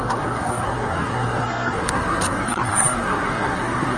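Police car, a Dodge Charger, rolling slowly across a parking lot toward the camera, giving a steady, even vehicle noise.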